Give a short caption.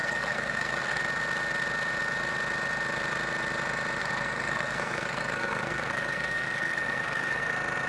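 Small engine running steadily on a homemade water-well drilling rig while it drills, an even low rhythm with a steady high whine over it.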